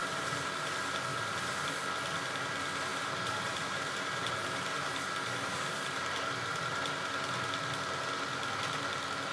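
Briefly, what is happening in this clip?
Wood lathe running with a steady hum while a hand chisel cuts a small spinning wooden spindle.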